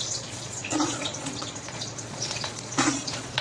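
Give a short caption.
Green vegetables sizzling in a pan as they are stirred, with a utensil scraping and clicking against the pan throughout.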